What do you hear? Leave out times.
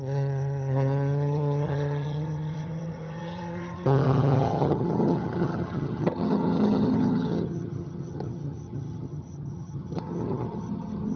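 Small hatchback rally car at full throttle on a special stage, its engine note climbing and dropping again and again with gear changes as it approaches, passes and pulls away.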